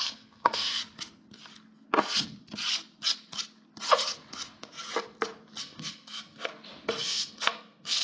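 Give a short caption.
Knife blade scraping repeatedly across a cutting board, sweeping finely chopped fresh coriander into a pot.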